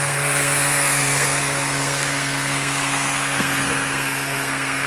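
Small motorboat's engine running steadily as the boat passes on the river: a low, even drone with a hiss of water and air.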